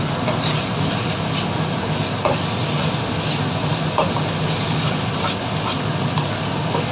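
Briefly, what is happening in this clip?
Bacon and julienned carrots sizzling steadily in a wok while a spatula stirs and tosses them, with scattered light clicks and scrapes of the spatula against the pan.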